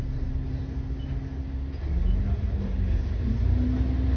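Alexander Dennis Enviro400 double-decker bus's diesel engine, heard from inside the bus: a steady low drone that gets louder and rises in pitch about two seconds in as the bus accelerates.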